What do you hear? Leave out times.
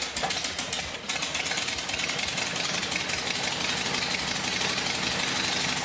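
1995 Harley-Davidson Sportster 883's Evolution V-twin idling with the uneven, loping beat typical of the Evo engine.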